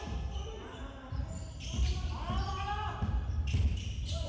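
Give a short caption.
Basketball dribbled on a hardwood gym floor, thudding in a large hall.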